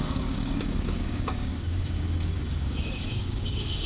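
Steady low rumble of motor vehicle traffic, with a few light clicks as fish is cut on a curved fixed boti blade. Near the end a high-pitched tone joins in.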